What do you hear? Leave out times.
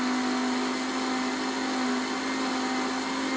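Countertop blender with a glass jug running at a steady pitch, blending yellow watermelon pieces into juice with no water added.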